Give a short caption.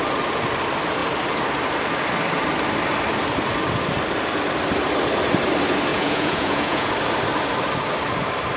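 Kia Sorento SUV's engine idling steadily.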